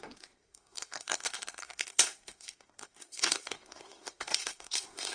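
A trading card booster pack's wrapper being torn open and crinkled in the hands: irregular crackling, tearing rustles that start about half a second in.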